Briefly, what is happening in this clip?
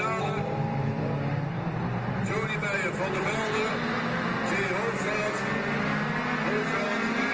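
Several 1600 cc autocross cars racing on a dirt track, their engines revving, with the pitch rising and falling over and over as they accelerate and lift through the corners.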